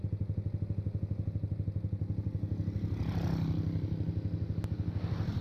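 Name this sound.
motorcycle engine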